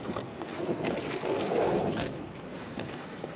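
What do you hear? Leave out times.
Wind buffeting the microphone and water lapping against a small boat drifting without its engine, swelling in three gusts. A few sharp knocks.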